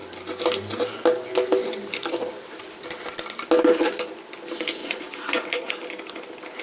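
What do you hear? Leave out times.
Irregular clicks, taps and light rattles of a plastic hair dryer housing and a screwdriver being handled as the dryer is taken apart to check its wiring, over a faint steady tone.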